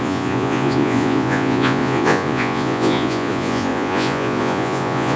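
Plastic wheels of a child's ride-on toy rolling over a stone tile floor: a steady rumble with a few sharp plastic clicks.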